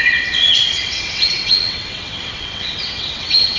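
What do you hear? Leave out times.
Small songbirds chirping and singing in quick, repeated clusters of short high notes and trills, over a faint steady outdoor background noise.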